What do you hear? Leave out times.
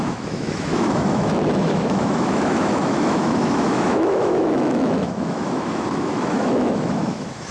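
Air rushing over the camera microphone of a skydiver flying under canopy.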